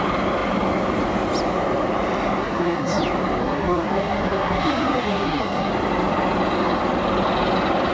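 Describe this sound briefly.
Steady engine drone mixed with wind and water noise.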